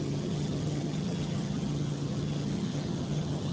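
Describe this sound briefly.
Steady low outdoor background rumble.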